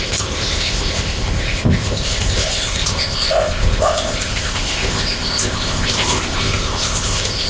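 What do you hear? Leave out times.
Soup being ladled from a metal wok into a bowl: liquid pouring and dripping, with a few light clinks of the ladle and spoons against the dishes.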